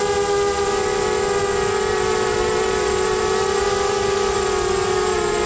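Mini FPV quadcopter's four Emax MT1806 brushless motors spinning 5x3 propellers in flight, a steady whine heard from the onboard camera, its pitch wavering slightly with the throttle.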